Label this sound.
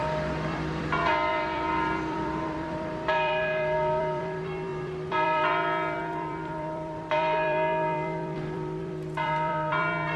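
church bells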